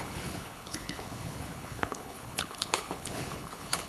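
Soft crinkling of a plastic spice packet being handled, with a few light, scattered clicks.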